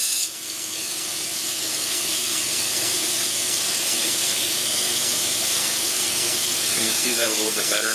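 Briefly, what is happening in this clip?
Belt grinder running with a steel knife blade pressed against the abrasive belt, a steady grinding hiss that dips briefly a few times and comes back.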